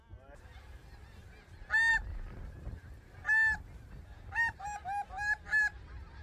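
Canada goose honks, loud and close: two long honks, then a quick run of five shorter ones.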